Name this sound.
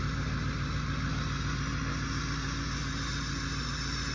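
diesel engine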